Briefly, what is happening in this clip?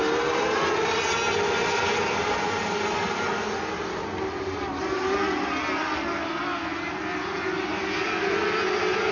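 A pack of 600 micro sprint cars with 600cc motorcycle engines circling the dirt oval together.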